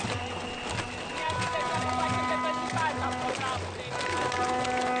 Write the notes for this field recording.
Protesting against a gold mining project that threatens Rosia Montana.